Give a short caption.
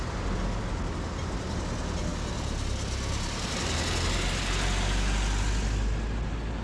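Road traffic: passing vehicles give a steady engine and tyre rumble.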